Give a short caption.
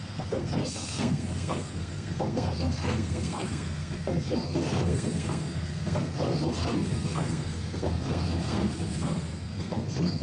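Automatic two-piece folder gluer for corrugated cartons running.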